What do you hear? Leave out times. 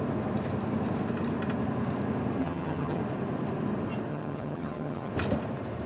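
An MCI D4500CL coach's Cummins ISM diesel and Allison automatic drivetrain, heard from inside the cabin, running steadily at road speed over road noise.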